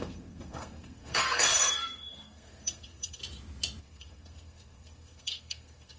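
Metal hand tools and parts clattering on a workbench: a few clinks, then a loud clatter about one and a half seconds in that rings briefly, followed by scattered light metallic ticks as parts are handled.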